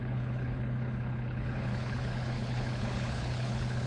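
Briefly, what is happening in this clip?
Case IH Axial-Flow combine running under harvest load, a steady diesel drone with the hum of the threshing machinery.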